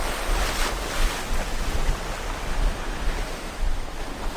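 Rough surf washing over black lava rocks at the shoreline, with one wave hissing in brighter near the start. Wind rumbles on the microphone throughout.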